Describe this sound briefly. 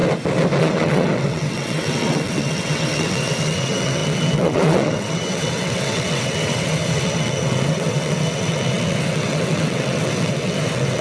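Jet dragster's jet engine running with the afterburner lit.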